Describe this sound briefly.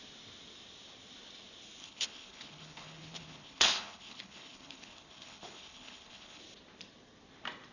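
Hands working raw chicken drumsticks and twine, with a few sharp clicks.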